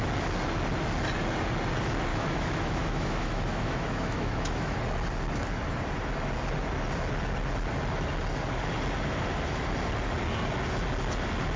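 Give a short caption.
Steady road noise from a moving car, with tyre and engine rumble heard from inside the cabin.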